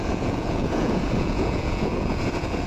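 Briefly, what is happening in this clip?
2017 Honda CRF450R's single-cylinder four-stroke engine running under steady throttle while the bike cruises along a tarmac road, its pitch rising and falling slightly.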